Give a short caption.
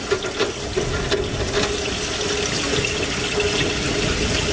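A full kitchen sink draining through a newly installed basket strainer and PVC tailpiece: a steady rush of water down the drain pipe, heard from beneath the sink. It is the rush-of-water leak test of the new drain.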